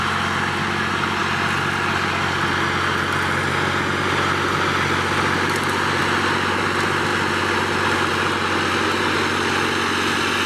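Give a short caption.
New Holland farm tractor's diesel engine running steadily under load while pulling a heavy-duty tined cultivator through the field.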